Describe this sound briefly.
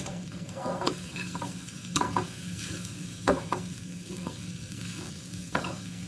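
A steel spoon stirring and scraping kande pohe in a stainless-steel kadai over a low gas flame, with irregular clinks of spoon on pan over a soft, steady sizzle.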